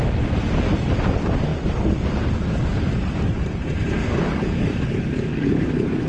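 Wind buffeting the microphone of a moving motorcycle, with the motorcycle's engine running underneath as a steady rumble.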